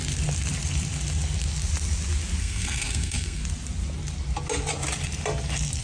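Food sizzling as it fries in hot fat in a pan, with a utensil stirring it. Two sharp knocks of the utensil against the pan come about two-thirds of the way through.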